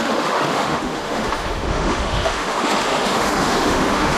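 Sea water washing and surging against the shore, with wind buffeting the microphone.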